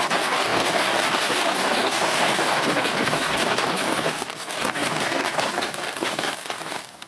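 Plastic bottle of Bordeaux mixture (copper sulphate and lime in water) being shaken hard, the liquid sloshing against the plastic walls, to stir up the settled sediment before use. It is loudest for the first four seconds or so, goes on more unevenly, and stops about seven seconds in.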